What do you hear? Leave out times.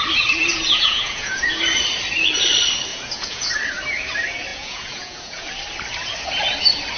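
A busy chorus of many birds chirping and calling at once: a dense, overlapping stream of short, quick whistled notes.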